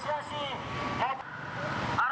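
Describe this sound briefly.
A voice speaking over a steady din of motorcycle traffic.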